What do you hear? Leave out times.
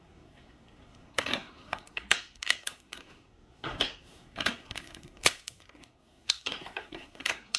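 Clear plastic blister packaging being handled: a run of sharp clicks, taps and crinkles.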